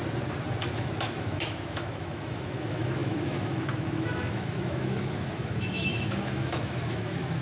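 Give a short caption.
Steady low rumble of a pedestal fan and shop noise, with a few short clicks and slaps scattered through it as roti dough is patted out and pressed onto the clay tandoor wall.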